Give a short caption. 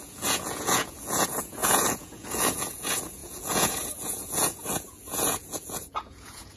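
Aerosol can of expanding spray-foam filler hissing as foam is sprayed through its straw into the gaps between logs.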